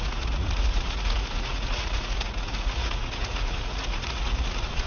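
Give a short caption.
Heavy rain hitting a 2010 Toyota Camry's windshield and roof, heard inside the cabin as a dense patter of drop impacts over a steady low rumble of tyres on the wet highway.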